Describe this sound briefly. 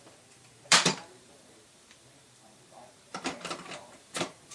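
Sharp plastic clicks and knocks from the Hoover Air Cordless vacuum's body and dust canister being handled.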